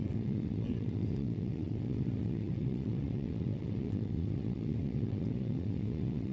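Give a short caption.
Steady low drone of an airliner's cabin in flight: engine and airflow noise heard from a window seat, even and unchanging.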